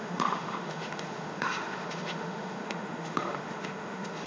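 Pickleball rally: four sharp pops, about a second or two apart, of paddles striking the hollow plastic ball.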